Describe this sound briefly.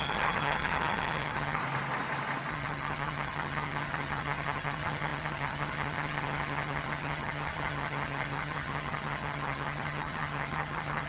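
Engine running steadily with a rapid knocking beat.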